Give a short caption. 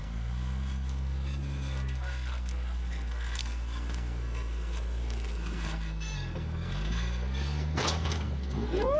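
Rock buggy engines running under load and being revved in bursts as the rigs crawl over rocks, the pitch rising and falling with each blip of throttle.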